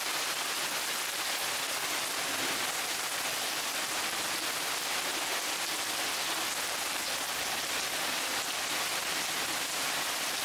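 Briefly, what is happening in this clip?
Heavy thunderstorm downpour.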